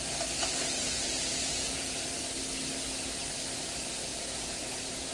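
Commercial kitchen exhaust hood fan running: a steady drone with a low hum, and a light knock about half a second in.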